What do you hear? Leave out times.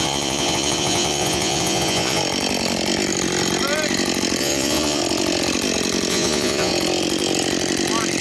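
Two-stroke chainsaw cutting into an ash trunk at full throttle.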